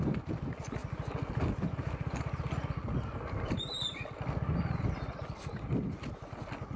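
Motorcycle engine running at a steady pace as the bike rides over a rough, stony dirt track, its exhaust giving a fast even beat, with scattered knocks and rattles from the bike jolting over the stones. A short high chirp comes about three and a half seconds in.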